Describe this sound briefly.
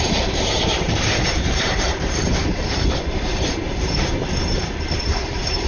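Covered hopper wagons of a heavy freight train rolling past, with the steady rumble of wheels on rail and a running series of clicks and knocks as the wheels cross rail joints.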